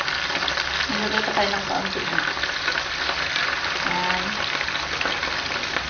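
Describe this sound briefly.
Whole fish frying in hot oil in a pan, a steady crackling sizzle that slowly grows quieter.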